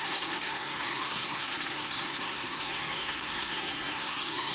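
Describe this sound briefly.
Mini stone crusher running, belt-driven by a small single-cylinder diesel engine, with a rock being broken in its toothed jaws.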